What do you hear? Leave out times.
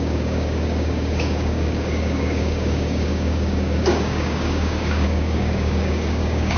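Steady low machine hum of a garment factory floor, with a few light clicks and taps as the clear plastic sewing template and fabric pieces are handled.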